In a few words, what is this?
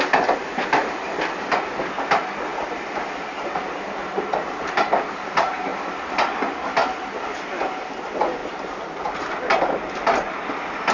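train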